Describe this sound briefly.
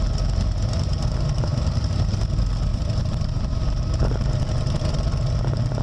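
Harley-Davidson Road King's V-twin and a pack of motorcycles around it idling and creeping forward at walking pace: a steady low engine rumble.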